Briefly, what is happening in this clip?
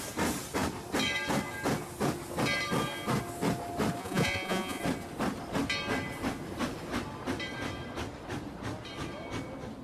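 Tweetsie Railroad No. 12, a narrow-gauge Baldwin 4-6-0 steam locomotive, pulling out with its train.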